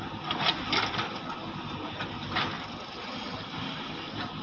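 Diesel engines of two JCB 3DX backhoe loaders running under load, with several sharp knocks and clatters in the first few seconds as a bucket unloads soil into a tractor trolley.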